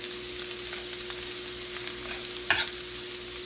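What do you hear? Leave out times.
Diced celery and onion sizzling in a stainless steel sauté pan, nearly done softening, stirred with a metal utensil. A few sharp scrapes and knocks of metal on the pan stand out.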